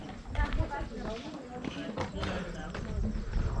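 A faint voice, talking or singing, over a low rumble.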